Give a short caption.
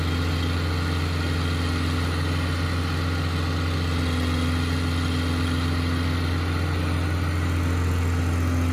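Heavy diesel engine of a construction machine running steadily, a deep even drone.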